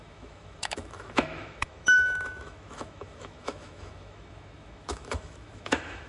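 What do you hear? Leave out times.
Kitchen knife cutting bitter melon on a plastic cutting board: scattered, irregular knocks of the blade against the board.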